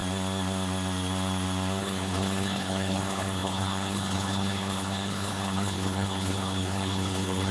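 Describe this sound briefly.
Small engine of a CY80 mini power tiller running steadily under load while its six rotary tilling blades churn through soil, the engine note wavering slightly as the load changes.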